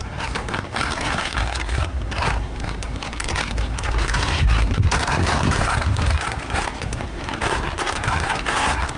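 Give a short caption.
Plastic bags of frozen vegetables crinkling and rustling as they are handled and wiped dry.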